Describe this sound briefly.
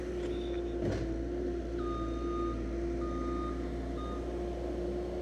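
A work machine's engine running steadily.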